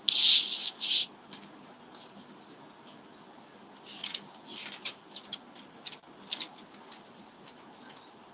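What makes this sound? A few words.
rustling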